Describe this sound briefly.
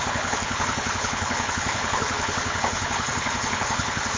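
A sawmill's engine idling steadily, with an even, rapid firing pulse and no change in speed, while the machine is under test.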